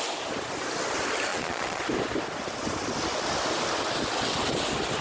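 Small sea waves washing in and out over the shallows, with wind buffeting the microphone. A wave surges a little louder about one and a half seconds in.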